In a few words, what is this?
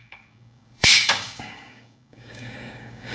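flint knapping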